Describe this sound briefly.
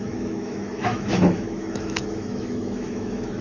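Light handling sounds on a kitchen table while ravioli are shaped by hand.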